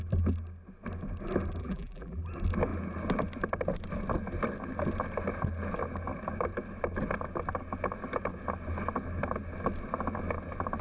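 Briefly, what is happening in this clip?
Dogsled runners scraping and hissing over snow, heard from a camera mounted on the moving sled, with many small clicks and rattles from the sled and a steady low rumble.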